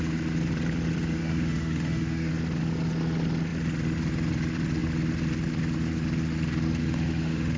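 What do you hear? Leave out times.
Rotax 582 two-stroke twin engine of a 1987 Spectrum Beaver ultralight running steadily at taxi power.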